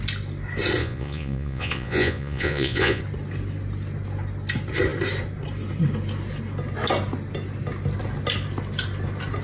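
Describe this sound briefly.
A person eating rice by hand: quiet chewing and mouth sounds, with scattered short clicks of fingers and food against a plate, over a steady low hum.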